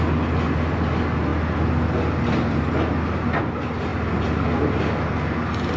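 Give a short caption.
A track-laying train's engine running with a steady low drone, with scattered metallic clicks and knocks over it.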